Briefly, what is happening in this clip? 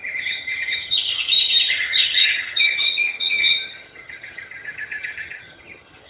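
Songbirds singing in a broadleaf forest in May.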